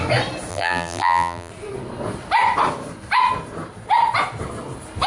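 A young puppy barking at a stick vacuum being pushed across the floor: about eight short, high-pitched barks, some in quick pairs, with gaps of a second or so between them.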